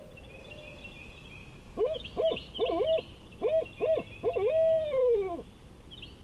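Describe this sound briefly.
Barred owl hooting.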